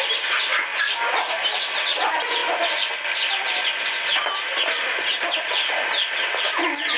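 Chickens clucking, with many short, high falling peeps in quick succession.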